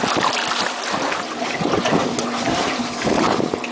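A small boat running across choppy lake water: water splashing and slapping against the hull, with wind buffeting the microphone. A faint steady motor hum comes and goes, and a louder burst of splashing and wind comes about three seconds in.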